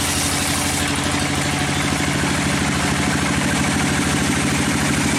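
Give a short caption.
Sawmill band saw running with a steady low hum from its drive, its blade sawing lengthwise through a teak log with a high hiss.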